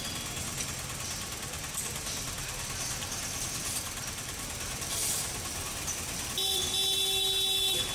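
Road traffic: a steady low rumble of passing engines, then a vehicle horn held for about a second and a half near the end.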